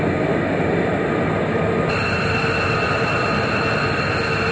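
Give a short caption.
Jet engine running steadily, a high whine over a loud rushing noise; the sound changes abruptly several times, as between separate recordings.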